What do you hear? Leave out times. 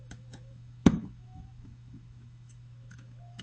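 Small plastic parts of a Hall-effect water flow sensor clicking and tapping as it is handled and unscrewed.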